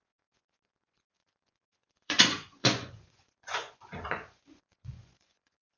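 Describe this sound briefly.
Plastic K'nex rods and connectors being handled and snapped together.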